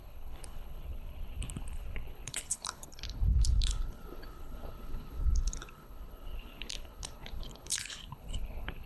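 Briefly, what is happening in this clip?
Close-miked wet mouth sounds of licking and mouthing a binaural microphone's silicone ear: irregular smacks and clicks, with a few low thumps where the ear is bumped.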